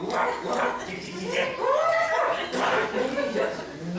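A person's wordless, dog-like whimpering and yipping vocal sounds, the pitch sliding up and down, with a longer wavering whine around the middle.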